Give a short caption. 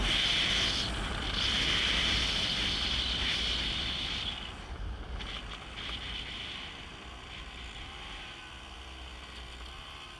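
Kawasaki KDX200 two-stroke single-cylinder dirt bike engine heard from on the bike, with heavy wind rush on the microphone.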